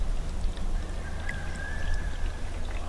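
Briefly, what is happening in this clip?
Diesel fuel pouring and trickling out of a Mercedes W123's released fuel filter, over a steady low rumble.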